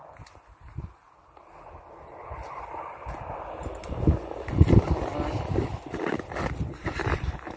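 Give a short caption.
Sled huskies on leads making short whining vocal sounds that bend in pitch.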